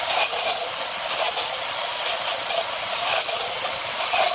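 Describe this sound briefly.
Wood lathe running while a turning tool cuts into a rough, out-of-round charred log, with a steady motor hum and irregular sharp knocks and scraping as the tool bites the uneven surface.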